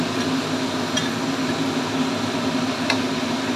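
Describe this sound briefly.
Metal ladle stirring chicken pieces in broth in a steel wok, clinking against the pan now and then.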